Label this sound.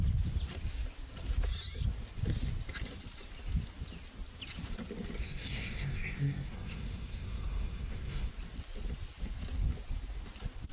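insects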